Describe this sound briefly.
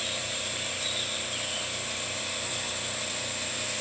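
A steady low mechanical hum.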